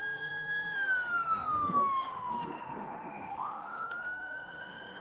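A siren sounding a slow wail: the tone holds high, glides down over about two and a half seconds, then sweeps quickly back up about three and a half seconds in.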